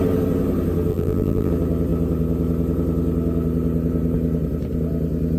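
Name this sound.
car engine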